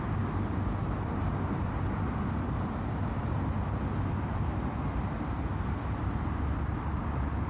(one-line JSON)
{"title": "Contención Island Day 24 outer southwest - Walking to the sounds of Contención Island Day 24 Thursday January 28th", "date": "2021-01-28 14:18:00", "description": "The Drive Moor Crescent High Street Grandstand Road\nJoggers stepping off into the road\nto avoid passing close\nVery wet underfoot\nA mixed flock of gulls\na low flying flock of geese\npresumably Canadas\nA flock of redwing\nin roadside trees as I return", "latitude": "55.00", "longitude": "-1.62", "altitude": "69", "timezone": "Europe/London"}